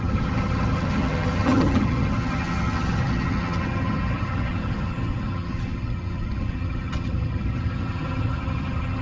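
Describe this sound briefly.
A vehicle engine running steadily.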